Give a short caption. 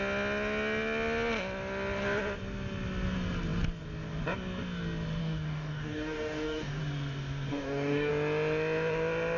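Yamaha MT-09's three-cylinder engine heard from the rider's seat while riding, its pitch climbing and dropping repeatedly with throttle and gear changes, over a steady rush of wind noise.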